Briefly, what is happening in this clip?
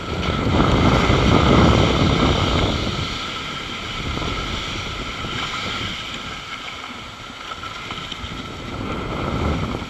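Wind rushing over the microphone and skis sliding over snow on a downhill run.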